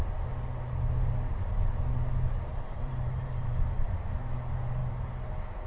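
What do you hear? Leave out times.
The two six-cylinder Continental IO-550 engines and propellers of a Beechcraft G58 Baron droning steadily on final approach, heard inside the cockpit.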